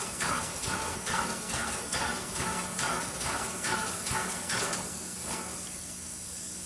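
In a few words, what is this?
steam locomotive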